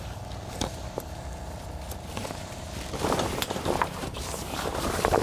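Flatbed tarp rustling and crinkling as it is handled by hand, getting louder from about two and a half seconds in, with a few sharp clicks earlier on, over a steady low hum.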